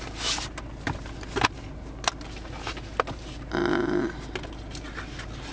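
Handling of a car's owner's manual wallet and its paper booklets: rustling, sliding and small taps of paper and the wallet cover, over a steady low hum. A short louder sound comes about three and a half seconds in.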